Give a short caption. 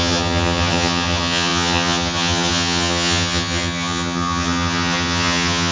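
A pack of Sodi rental racing karts running at speed, several small engines at once. Their engine notes rise and fall as the karts pass and accelerate out of the corners.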